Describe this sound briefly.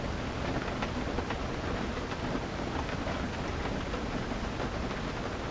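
Rain falling on a car, heard from inside the cabin: a steady hiss of rain with many small ticks of individual drops striking the body and windshield.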